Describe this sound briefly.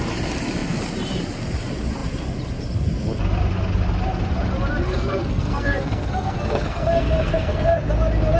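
Bus stand din: diesel bus engines running.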